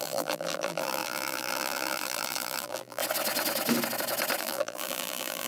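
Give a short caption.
Hand-held steel wire brush scrubbed rapidly back and forth over a rusty G clamp, scrubbing off the rust.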